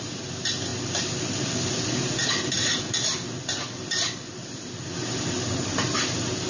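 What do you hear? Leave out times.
Spatula stirring and scraping in a stainless steel wok as shallots and dried shrimp fry in oil: a steady sizzle over a low hum.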